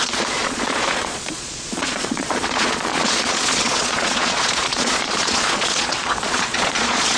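Continuous crackling and rustling noise with many small clicks, briefly quieter about two seconds in.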